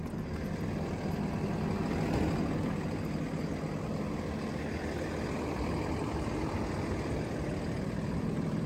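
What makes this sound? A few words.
bus engine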